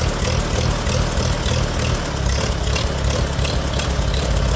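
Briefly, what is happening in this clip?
Farmall A's four-cylinder gasoline engine running on its rebuilt Zenith carburetor.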